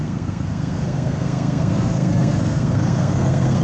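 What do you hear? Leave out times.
A motorbike passing on the road.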